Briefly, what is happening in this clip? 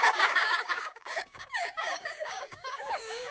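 A person laughing softly in short, broken snickers.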